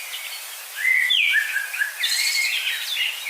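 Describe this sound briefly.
Small birds chirping, with many quick, short calls overlapping in bursts and brief lulls between them.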